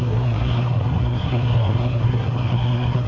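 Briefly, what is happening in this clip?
Heavy truck's diesel engine and tyre and road noise heard from inside the cab at steady motorway cruising speed: an even, unchanging low drone.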